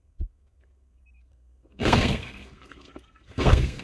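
Car windscreen washer spraying the windscreen and the wipers sweeping the water across, heard from inside the cabin: two washes about a second and a half apart, the first about two seconds in. A short knock comes just before.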